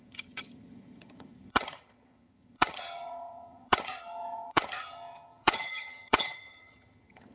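Six pistol shots about a second apart, each followed by the metallic ring of a steel target plate being hit.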